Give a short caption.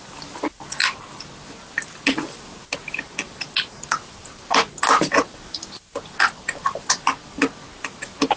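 Chalk being bitten and chewed: scattered short, dry crunches, faint.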